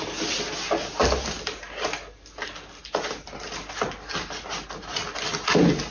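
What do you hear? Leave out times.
Cardboard box being opened by hand: flaps and packaging rustling.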